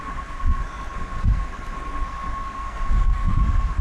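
Soft, low, irregular knocks from a pen writing on a tablet, picked up through the desk by the microphone, over a steady thin electrical whine in the recording.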